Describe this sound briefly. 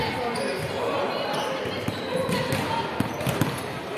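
Indoor volleyball play in a large sports hall: players' voices calling over repeated thuds of the volleyball bouncing and being struck.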